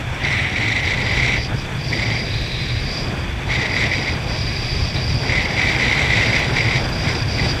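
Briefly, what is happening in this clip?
Jet ski running flat out across open water: a steady engine drone under rushing water from the wake and wind buffeting the microphone, with a brighter hiss that comes and goes.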